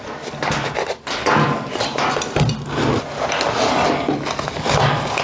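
Nylon chest rig being handled: irregular rustling and scraping of webbing and fabric, with a few small knocks, as a radio is pushed into its side pouch.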